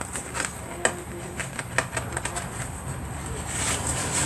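Sheets of a sticker book being handled and flipped: faint scattered paper clicks and ticks, with a louder rustle of pages near the end.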